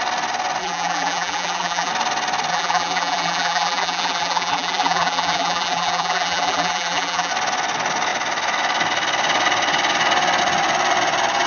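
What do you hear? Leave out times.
AndyMark electric gearmotor running steadily, driving a roller chain and toothed timing belts over plywood pulleys: a constant whine over an even mechanical whir.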